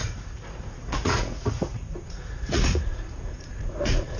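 Three hard knocks in a boat's cockpit, about a second and a half apart, the middle one the loudest.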